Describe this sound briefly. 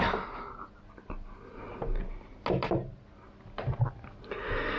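Handling noises of a small kitchen knife being set down on a plywood board.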